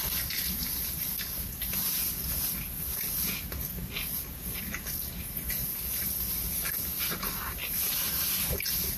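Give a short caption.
A person biting into and chewing a mouthful of sub sandwich: faint, irregular soft crunches and wet mouth clicks over a low steady hum.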